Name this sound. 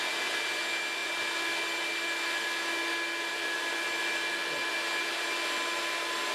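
vacuum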